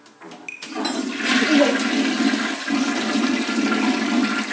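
Toilet flushing: a few light clicks, then water rushes into the bowl from about a second in and keeps running steadily.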